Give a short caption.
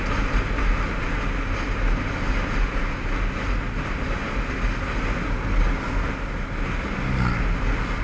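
Steady wind rush and rumble over a helmet-mounted camera on a moving Honda CBF500 motorcycle.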